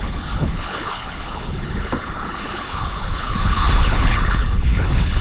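Wind buffeting the microphone over water hissing and splashing along the hull of a fishing kayak.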